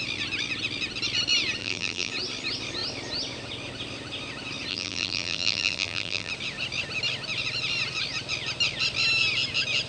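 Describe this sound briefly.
Many birds calling at once in a dense early-morning chorus of fast, overlapping chirps and trills.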